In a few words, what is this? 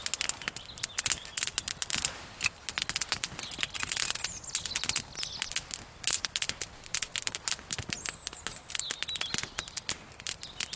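wood fire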